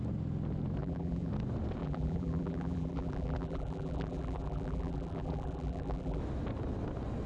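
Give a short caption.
Harley-Davidson V-twin motorcycle engine running under way, with wind rushing over the microphone.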